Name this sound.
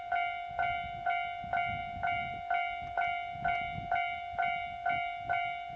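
crossing bell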